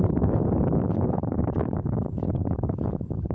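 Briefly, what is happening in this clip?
Wind buffeting the microphone.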